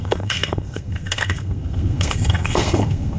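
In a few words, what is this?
plastic bag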